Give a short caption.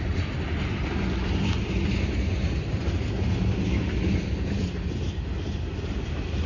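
Freight train tank cars rolling past close by. Steel wheels clatter over the rail joints in a steady, continuous rumble.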